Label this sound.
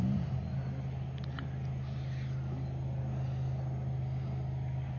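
car engine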